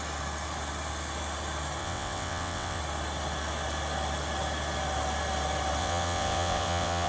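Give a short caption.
Kubota tractor's diesel engine running steadily as it pulls a plough through dry soil, growing gradually louder as the tractor comes closer.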